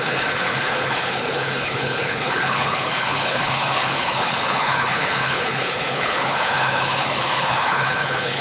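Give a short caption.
Handheld hair dryer blowing steadily, drying a fresh coat of liquid latex; a thin steady whine runs through the rush of air.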